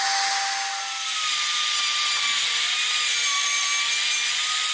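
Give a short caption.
Compact trim router spinning up to a high whine and cutting a square pocket in hardwood, its pitch wavering as the bit works under load.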